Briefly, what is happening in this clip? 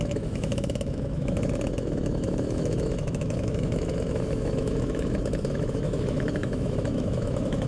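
Two-stroke motorcycle engine under way in traffic, revving up through the gears.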